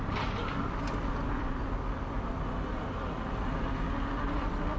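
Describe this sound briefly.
Motorcycle engine running at low speed in city traffic.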